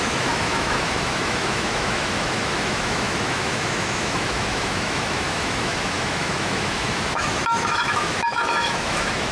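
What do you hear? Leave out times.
Steady rush of flowing river water.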